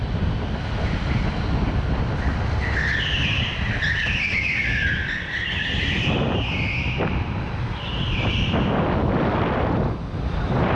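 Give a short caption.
Rental go-kart at race speed heard from on board: a steady rumble of motor, chassis and tyres on the track.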